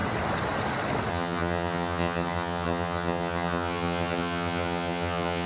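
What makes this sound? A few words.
creek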